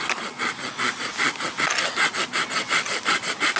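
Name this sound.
scraping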